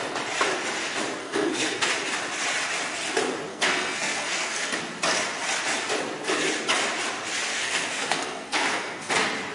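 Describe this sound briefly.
Tamiya Mini 4WD car on a Super 2 chassis running laps of a plastic track after servicing: a continuous rushing, clattering noise with frequent sharp knocks of the car against the track walls and joints.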